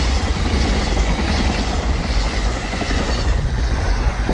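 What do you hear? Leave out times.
JR Freight container train passing close by: a short build-up as it arrives.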